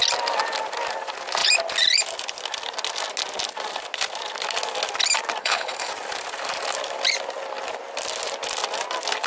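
A wipe rubbed over a smooth box-leather handbag, giving a handful of short, high squeaks with soft rubbing and rustling in between.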